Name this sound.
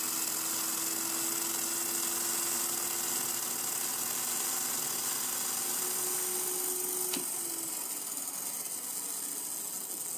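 electric motor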